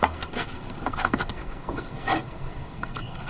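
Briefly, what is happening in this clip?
Hand screwdriver turning the screws that clamp an LED circuit board down against a metal street-light housing: irregular small clicks and scrapes of metal on metal.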